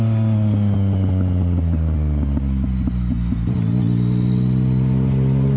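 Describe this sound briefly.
Motorcycle engine heard from the rider's seat.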